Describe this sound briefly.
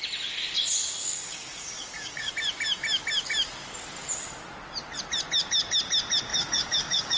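Several wild birds calling and singing in a forest.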